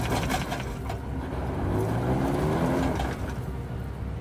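Truck engine revving hard under load, its pitch rising twice, with tyres crunching and grinding over loose dirt and rock as the stuck truck strains to climb out.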